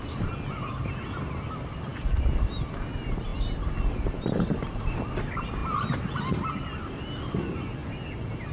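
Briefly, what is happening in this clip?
Dawn chorus of wild birds: many overlapping chirps and calls throughout.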